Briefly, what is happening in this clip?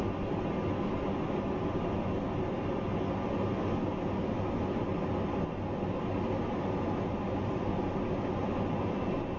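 Light aircraft's engine droning steadily, heard inside the cockpit on the approach to an airstrip.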